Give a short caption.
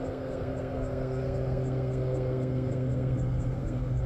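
Steady low drone of machinery on an airport apron around a parked airliner, with a few steady hum tones.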